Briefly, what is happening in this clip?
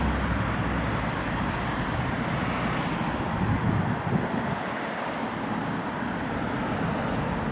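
A line of cars passing one after another.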